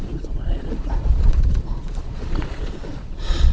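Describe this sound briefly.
Wind buffeting the microphone, a steady low rumble that rises and falls.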